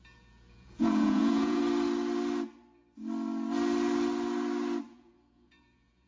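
Texas State Railroad steam locomotive No. 30's whistle sounding two long, loud blasts of nearly two seconds each, separated by a short gap. Each blast is a steady chord of several tones.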